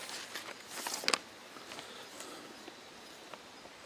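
Sheets of paper rustling as they are picked up and handled, with a sharp crackle a little over a second in.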